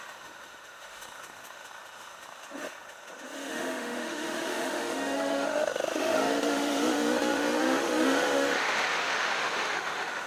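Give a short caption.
Enduro motorcycle engine heard from the rider's onboard camera, revving up hard in surges and easing off between them, the pitch wavering over the bumps of the track.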